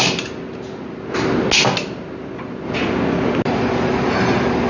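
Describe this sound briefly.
Gas hob burner being lit under a frying pan.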